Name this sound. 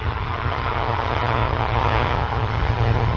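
jet airliner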